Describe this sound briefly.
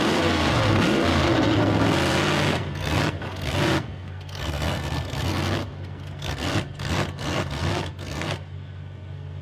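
Full-size demolition derby car engines idling.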